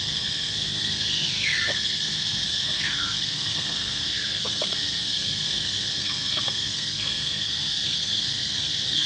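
Outdoor ambience: a steady, high insect buzz, with a few short bird calls that each slide downward in pitch, four of them scattered through, the last near the end.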